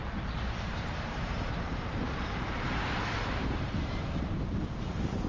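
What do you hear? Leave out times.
Wind buffeting a roof-mounted camera's microphone on a moving car, a loud, steady low rumble mixed with road and traffic noise.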